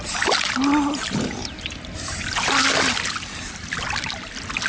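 Muddy shallow water splashing and trickling as hands grope through it for fish, in two bursts, about half a second in and again about three seconds in.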